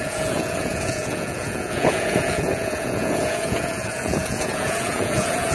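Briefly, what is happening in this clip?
Rumbling of small hard wheels rolling over paving while riding a hoverboard, with a steady whine running through it and wind noise on the microphone.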